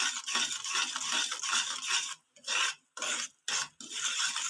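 Metal spoon scraping and stirring thick, bubbling jaggery syrup in a pan, a steady rasping scrape. The sound cuts out briefly several times a little past the middle.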